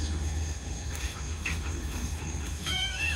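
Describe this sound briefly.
Several kittens mewing.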